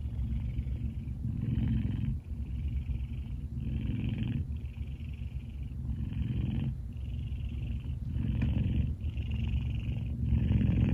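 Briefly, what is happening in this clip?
F2 Savannah cat purring loudly in its sleep.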